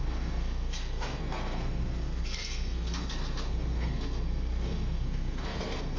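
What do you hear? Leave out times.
Commercial kitchen noise: a loud, steady rumble under the range hood.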